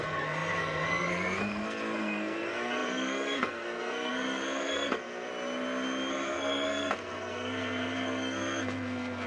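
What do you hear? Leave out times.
BMW rally car's engine heard from inside the cabin, driven hard: it revs up, drops in pitch at each shift or lift for a corner, and climbs again, over and over. A thin high whine rises and falls with it.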